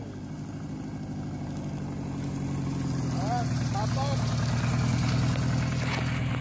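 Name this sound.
motorcycle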